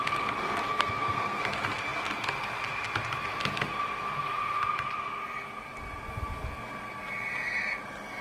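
H0-scale Brawa model of a DB Twindexx Vario double-deck train with sound running past: a steady high whine with sharp clicks from the wheels over the rail joints, fading about halfway through as it moves away. Two short chirps come near the end.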